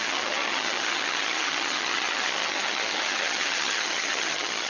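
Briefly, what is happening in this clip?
O-gauge model trains running on three-rail track, a steady rushing noise of wheels and motors.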